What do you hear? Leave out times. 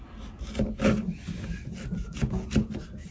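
Kitchen knife scraping and cutting a peeled hard green banana against a wooden cutting board, in a series of short, irregular strokes and taps.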